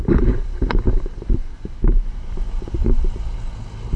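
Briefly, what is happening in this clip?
4x4 driving slowly along a rough dirt track: a low engine and tyre rumble with many knocks and rattles from the body jolting over bumps.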